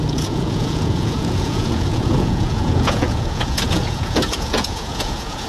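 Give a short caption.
Car driving through a storm, heard from inside the cabin: a steady low road and engine rumble, with rain and scattered sharp ticks of hailstones striking the car.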